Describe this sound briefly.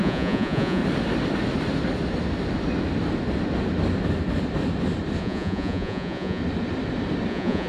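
Freight wagons, including empty steel-carrying flat wagons, rolling past at speed.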